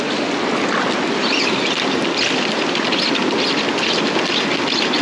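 Fast river current rushing over rocks: a steady wash of moving water with many small, irregular ticks and splashes in it.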